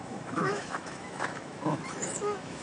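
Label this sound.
monkey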